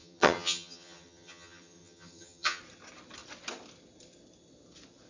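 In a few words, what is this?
heat gun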